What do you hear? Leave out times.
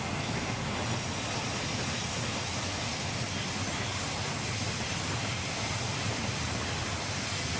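Freight train hauled by an EF81 electric locomotive passing close by.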